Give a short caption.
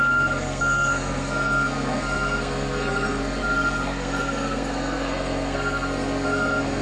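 Marine Travelift boat hoist driving with a sailboat in its slings: its diesel engine runs steadily while its travel alarm beeps over and over.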